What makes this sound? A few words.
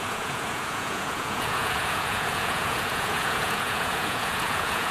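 river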